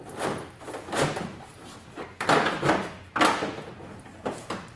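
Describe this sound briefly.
A plastic wheel well liner being pushed and slid up into the wheel well of a 2015 Ford F-150 by hand.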